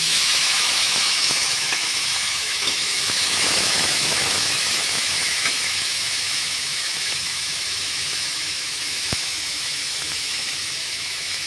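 Chopped tomatoes hitting hot oil in a steel kadai: a loud sizzle that starts all at once as they drop in, then settles into a steady frying hiss that eases a little as they cook.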